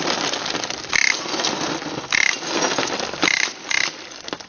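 Glass shattering: five sharp crashes, the first four about a second apart and the last two close together, with tinkling and scraping of shards between them.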